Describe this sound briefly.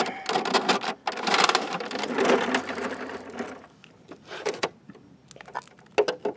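Plastic toy rear-loader garbage trucks (a Bruder Mack Granite and a Battat Driven) being handled and loaded with paper trash.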